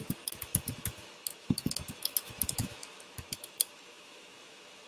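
Typing on a computer keyboard: a quick, irregular run of key clicks that stops a little under four seconds in.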